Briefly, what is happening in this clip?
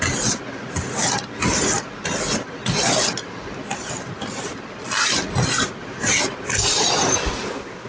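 Dry scraping and rubbing of rusty metal and crumbling rust as crusted rust and rotten handle wrapping are picked off an old rusted file knife and the rust dust is swept across the board. It starts as sparse scratches and clicks.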